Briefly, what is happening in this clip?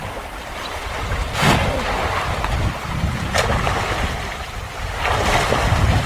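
Hippo surging through a waterhole.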